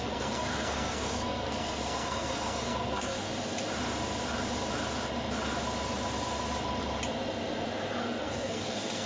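Airbrush hissing in a series of short bursts, each a second or two long, as the trigger is pressed and released, over the steady running noise of a spray booth extractor fan. The compressor feeding the airbrush is hard to make out above the extractor.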